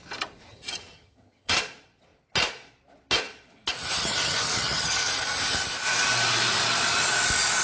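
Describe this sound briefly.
Angle grinder grinding a steel strip.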